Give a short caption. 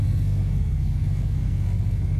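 Boat engine running with a steady low drone, heard from aboard the moving boat.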